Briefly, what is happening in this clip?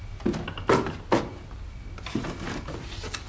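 A few footsteps.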